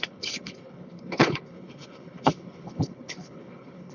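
Paper handling: a brief rustle as a paper band is slid off a stack of printed card stock, then a few short separate taps and rustles as the cards are handled.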